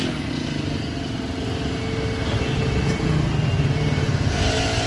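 A Honda GX35 four-stroke engine on a backpack sprayer slows from high speed to a low steady run just after the start. It speeds up again near the end. A spray hiss is heard while the engine is at speed.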